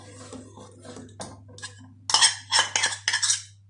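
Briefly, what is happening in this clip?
A metal spoon clinks and scrapes against an aluminium saucepan and a bowl as custard mix is stirred continuously into hot milk.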